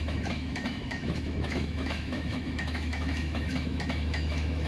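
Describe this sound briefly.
Bangladesh Railway intercity express coaches rolling past close by, a steady stream of wheel-and-rail noise.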